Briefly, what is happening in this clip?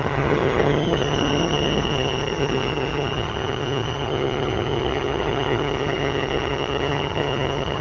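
Caterpillar 3406 inline-six turbo diesel in a Peterbilt 379 semi truck, idling steadily.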